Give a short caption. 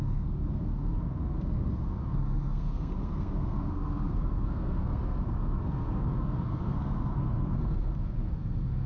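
A 2009 Porsche Panamera Turbo's 4.8-litre twin-turbo V8 running under way, a steady low rumble mixed with road noise, with a few light clicks.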